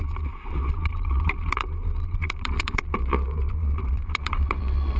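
Full-suspension mountain bike descending a rough dirt trail, heard from an action camera mounted on the rider or bike. Heavy wind rumble on the microphone runs under repeated sharp rattles and knocks as the bike hits bumps.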